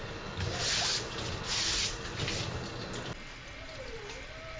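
Water from a kitchen sink's pull-down spray hose rinsing a knife on a plastic cutting board, hissing in two short rushes about a second apart. It drops away abruptly a little past halfway.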